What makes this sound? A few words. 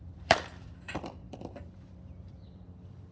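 bat hitting ball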